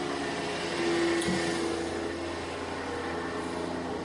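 Steady mechanical room noise with a low hum and a faint click about one and a half seconds in.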